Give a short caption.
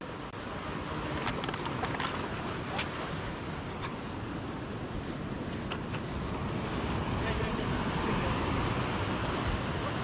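Sea surf surging and breaking against a rocky shoreline, a steady heavy wash of water, with wind buffeting the microphone.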